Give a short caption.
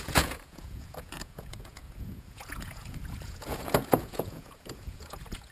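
Gear being handled in a kayak's cockpit: a plastic tackle tray, a bag and a bottle knock and clatter against the hull and crate.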